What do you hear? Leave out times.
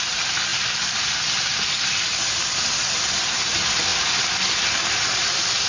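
Strips of venison frying in very hot olive oil in a wok: a steady sizzle, the meat searing and browning.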